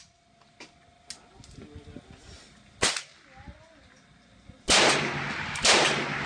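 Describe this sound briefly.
Century VZ2008 semi-automatic rifle, a clone of the Czech VZ58 in 7.62×39 mm, fired about twenty times.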